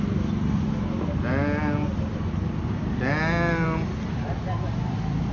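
Two drawn-out bleat-like calls, each under a second, the second louder and rising then falling in pitch, over a steady low street rumble.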